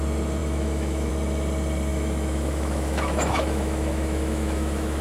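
Diesel engine of a tracked mini excavator running steadily with a low hum while the machine lifts a heavy stone on straps from its bucket. A brief burst of sound a little past halfway.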